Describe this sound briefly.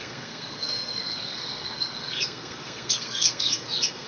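Pet budgerigars chirping in short, sharp calls now and then.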